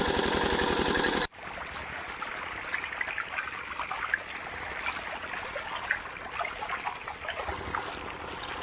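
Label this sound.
water pump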